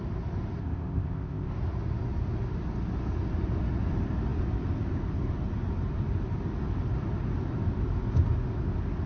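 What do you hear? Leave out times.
A car driving on the road: a steady low rumble of engine and tyre noise.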